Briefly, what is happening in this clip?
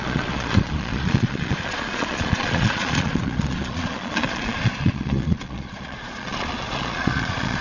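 The 60 W electric drive motors of the TITAN Fire Fighter robot prototype whine as the six-wheeled chassis climbs over rough dirt and rock, with stones crunching under the tyres. The builder judges these motors too weak for the robot's weight.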